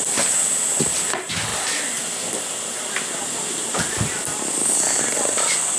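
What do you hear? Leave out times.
Small battery-powered vibrating toy bugs buzzing as they skitter over a vinyl floor, with scattered sharp clicks as they knock about.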